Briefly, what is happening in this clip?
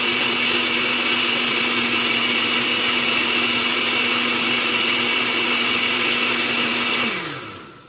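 Countertop blender blending a milk-and-mango smoothie, its motor running at a steady pitch.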